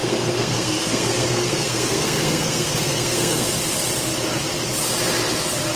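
Stationary belt sander running steadily, its abrasive belt grinding the steel edge of an iceboat runner held in a wooden holder, with a steady hum under a hiss that swells slightly now and then as the steel is pressed to the belt.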